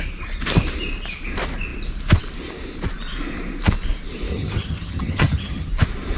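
Footsteps along an overgrown forest trail, with a sharp click or twig snap about every second. High, short chirps repeat quickly in the background.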